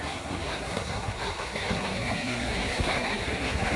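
Wind buffeting a phone's microphone outdoors: a steady low rumble.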